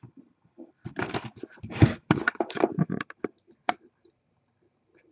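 Close handling noise: about two seconds of rustling and scraping, then a few single sharp clicks.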